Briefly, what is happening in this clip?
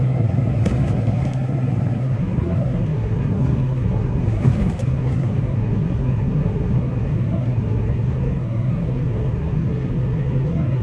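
Steady low engine drone and road noise from a truck rolling at highway speed.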